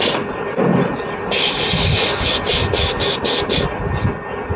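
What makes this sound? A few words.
mouth clicks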